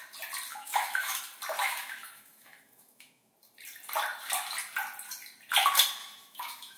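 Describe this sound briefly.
Water being splashed and swished about, in irregular splashy bursts broken by several brief pauses.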